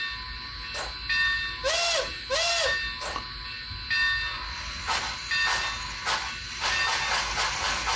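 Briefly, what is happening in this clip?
HO scale model steam locomotive sound.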